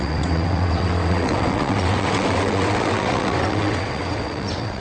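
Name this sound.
vehicle engine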